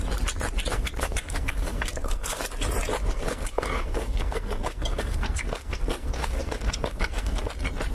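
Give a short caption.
Close-miked crunching and chewing of crisp fried lotus root slices, a dense run of crackly bites and mouth sounds, with a steady low hum underneath.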